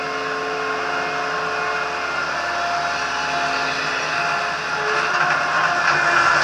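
TCM 706 skid steer loader's engine running steadily as the machine moves, its pitch shifting a little a couple of times, with two sharp clicks near the end.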